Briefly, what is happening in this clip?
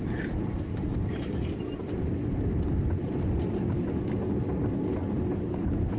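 Cabin noise inside a Boeing 787-8 airliner landing: a steady rumble of engines and airflow with a faint steady whine.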